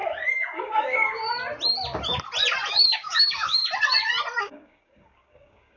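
A child's high-pitched cries and squeals, a quick run of rising-and-falling calls about three a second, stopping abruptly about four and a half seconds in.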